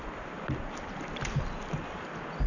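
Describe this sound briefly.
A fishing reel's spool briefly whirs, falling in pitch, as a popper lure is cast, among scattered small clicks.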